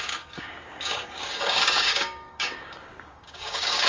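Scythe blade scraping and grating over gravel in sweeping strokes about two seconds apart, the edge catching on the stones as it does when the blade's lay angle is set too flat.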